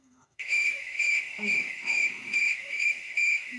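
Cricket chirping loudly in an even pulse, about two and a half chirps a second, starting about half a second in and breaking off briefly near the end.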